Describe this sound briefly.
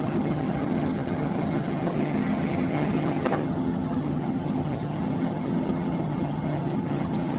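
Steady roar of a Boeing 767-300's jet engines and rushing air heard inside the economy cabin during the climb-out.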